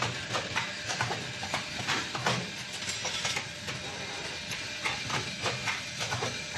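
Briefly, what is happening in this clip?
Automatic bucket-handle making machine running: a steady hiss with frequent, irregular clicks and clatter from its feeder and wire-forming mechanism.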